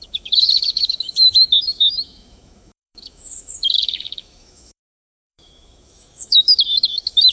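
Small songbirds chirping and twittering in quick high trills, in three bursts separated by short quiet gaps.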